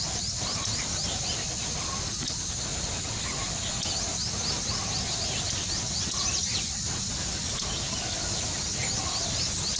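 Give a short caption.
Outdoor ambience: a steady low rumble under a faint band of high, chirping calls.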